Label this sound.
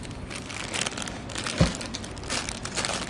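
plastic bag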